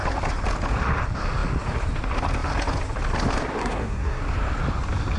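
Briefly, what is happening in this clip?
Wind buffeting the microphone of a mountain biker's camera while riding down a trail, with scattered knocks and rattles from the bike.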